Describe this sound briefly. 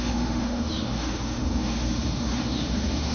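Aerosol spray-paint can hissing steadily as it sprays paint, with a low wind rumble on the microphone.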